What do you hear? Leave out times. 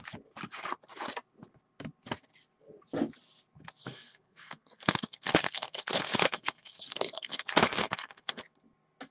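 Upper Deck Credentials hockey card packs and their cardboard box being handled and torn open.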